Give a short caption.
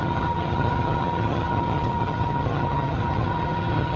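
Oliver 77 tractor's six-cylinder engine running steadily under way while pulling a plow.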